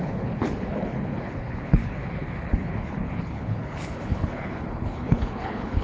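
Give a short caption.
Wind on the phone's microphone over steady outdoor ambience, with irregular soft thumps of footsteps on a concrete walkway.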